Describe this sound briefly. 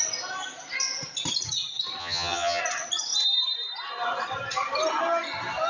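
A basketball bouncing on a gym court during play.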